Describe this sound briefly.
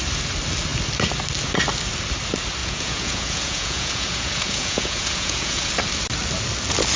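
Water boiling in a wide pan over an open wood fire: a faint, steady bubbling hiss with scattered small clicks and a few sharper knocks.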